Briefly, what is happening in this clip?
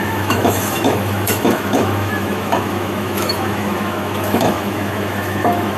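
A spatula and a spoon scraping and clinking against a metal kadai as cooked cauliflower and potato are stirred: a dozen or so irregular, sharp clinks.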